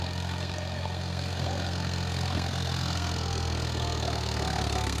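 A farm tractor's diesel engine runs steadily while pulling a tine cultivator over loose, rough soil. It gets a little louder about two seconds in.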